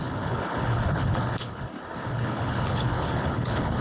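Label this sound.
hoof nippers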